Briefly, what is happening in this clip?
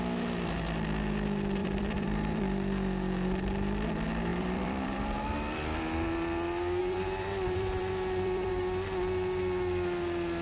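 A 600 Supersport race motorcycle's engine at racing speed, heard from the bike itself.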